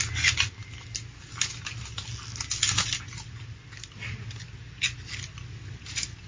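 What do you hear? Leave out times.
Clicks and crinkles of a disposable drink cup and its lid being handled and opened over aluminium foil.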